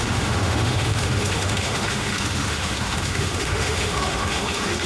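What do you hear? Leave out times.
Water trickling steadily from a pipe into a small brick fish tank, with splashing as a plastic scoop is dipped into the water and lifted out.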